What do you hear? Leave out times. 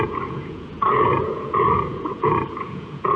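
A male deer's rutting calls.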